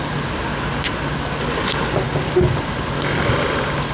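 Sony CFD-S01 boombox's CD drive reading a freshly loaded disc: a few faint clicks and ticks from the mechanism, a sharper click about a second in and a soft knock past the middle, over a low steady hum.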